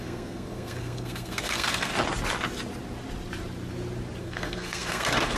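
Glossy newspaper coupon-insert pages being turned, the paper rustling twice, about one and a half seconds in and again near the end, over a low steady hum.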